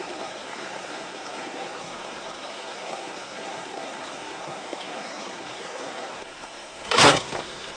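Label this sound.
stream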